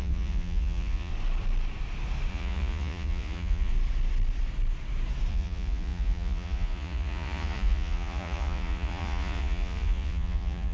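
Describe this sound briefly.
A BMW at speed on a race track, heard from inside its cabin: a steady loud drone of engine, tyres and wind, with the engine note rising and falling a few times.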